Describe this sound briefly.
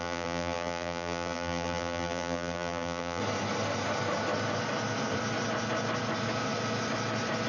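Small benchtop metal lathe switched on and running, its motor and drive giving a steady whine as the chuck spins.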